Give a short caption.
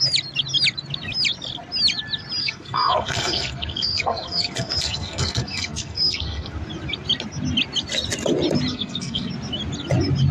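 Aseel chicks peeping.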